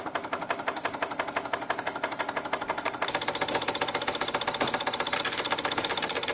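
Bing 130-273 toy steam engine running on live steam, its strokes coming as a fast, even beat. The sound turns brighter and sharper about three seconds in.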